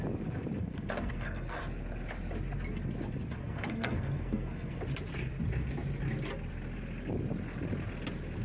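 Nissan Patrol 4x4 engine running steadily, heard from inside the cab, with repeated knocks and rattles from the body and interior as it crosses rough, bumpy ground.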